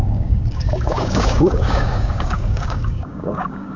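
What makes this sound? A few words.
fish splashing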